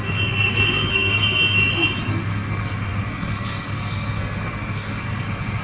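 Steady low engine hum, like motor traffic running nearby, with a high steady tone lasting about two seconds near the start.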